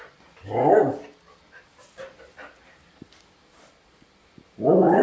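Border collie 'talking': a short vocal call that slides up and then down in pitch about half a second in, then near the end a long, loud, wavering vocalization whose pitch steps up and down.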